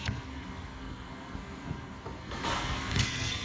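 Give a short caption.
Basketball dribbled on a hardwood gym floor, echoing in the large hall.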